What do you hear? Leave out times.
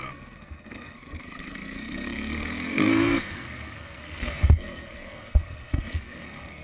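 Dirt bike engine revving up in repeated rising runs and dropping back off the throttle while riding a motocross track, with occasional sharp knocks and thuds over the bumps.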